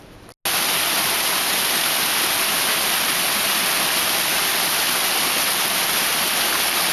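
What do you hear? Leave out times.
Small waterfall pouring over rocks.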